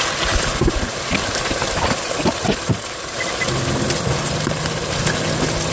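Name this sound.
frying food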